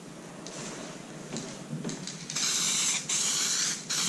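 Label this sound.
spray can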